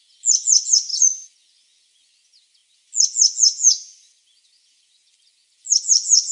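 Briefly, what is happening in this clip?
Small songbirds calling: short high chirps and twittering trills in bouts with pauses between.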